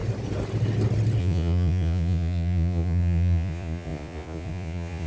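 A vehicle engine running with a steady low hum, dropping away about three seconds in.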